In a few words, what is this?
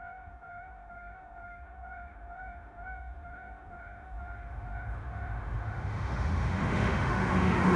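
level crossing bell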